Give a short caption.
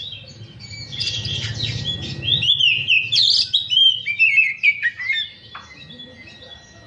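Caged oriental magpie-robin singing: rapid strings of varied, clear whistles and chirps that swoop up and down. It sings in three bursts.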